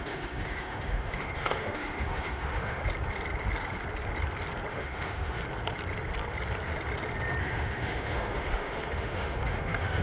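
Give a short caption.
Bicycle tyres rolling over a crushed-gravel trail surface, a steady rolling noise with wind rumbling on the microphone.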